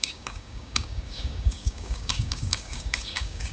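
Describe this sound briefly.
Screwdriver driving a small screw into the earth-wire terminal on a Kärcher K5 pump housing: many irregular light clicks and ticks over a low rumble.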